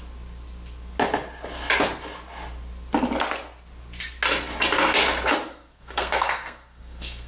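Metal clinks and clatter as aluminium extrusion and metal hardware are handled and shifted on a drill press table. There are several separate knocks, with a longer scraping rattle about halfway through.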